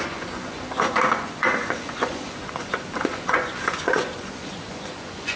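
A new spin-on oil filter being screwed onto the engine by hand: a few light, irregular clicks and scrapes as it is turned on its thread.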